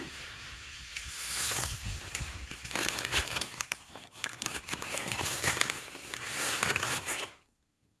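Thin paper bag crinkling and rustling as it is handled and opened, a dense run of crackles that cuts off abruptly near the end.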